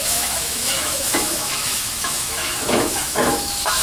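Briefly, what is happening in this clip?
Food sizzling in a hot pan.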